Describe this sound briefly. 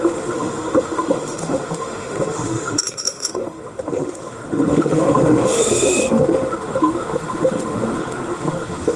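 Scuba breathing underwater through a regulator.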